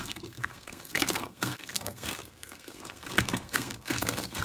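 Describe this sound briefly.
Hands squishing and kneading glossy blue slime in a bowl, a dense, continuous stream of squelching clicks and pops.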